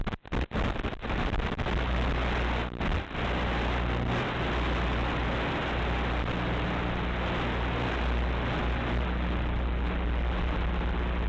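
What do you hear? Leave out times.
Loud steady hiss with a low hum on the audio of a drone's 5.8 GHz analog FPV video link in flight.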